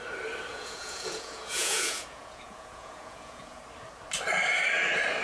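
A man breathing hard against the burn of an extremely hot sauce: a short sniff or snort about one and a half seconds in, then a longer, louder breath pushed out through the mouth near the end.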